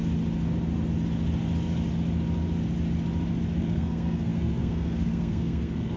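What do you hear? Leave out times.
Inside a 2800 Class diesel multiple unit running at speed: the steady low drone of its diesel engine and running gear.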